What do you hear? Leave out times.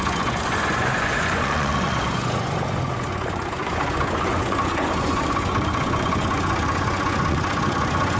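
1989 Ford 3910 Series II farm tractor's three-cylinder engine running steadily, its note shifting in pitch a few times.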